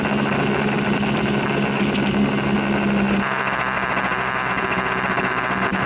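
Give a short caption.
Small scooter engine running steadily at riding speed over a constant rush of road and wind noise.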